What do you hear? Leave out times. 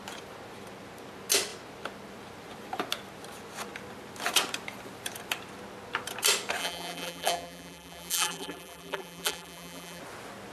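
Sharp metallic clicks and clacks from a Calumet CC-400 4x5 view camera's spring back and bail as a Polaroid 405 instant film holder is worked out from under the ground glass. There are about half a dozen distinct clacks, spread out with small ticks between them.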